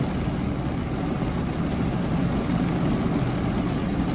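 Steady low hum and hiss inside a car's cabin, the sound of a car sitting with its engine idling.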